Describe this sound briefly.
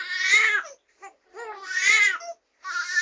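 Baby crying.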